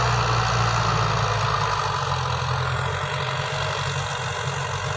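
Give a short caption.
Kubota M6040 tractor's diesel engine running steadily under load while it pulls a rotary tiller through dry soil, with a faint wavering whine above the engine hum.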